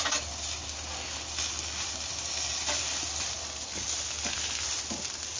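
Food sizzling on a barbecue grill: a steady crackling hiss with a low, even hum underneath.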